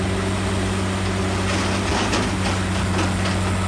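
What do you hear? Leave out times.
Heavy diesel engines of a dump truck and bulldozers running steadily on an earth-filling site.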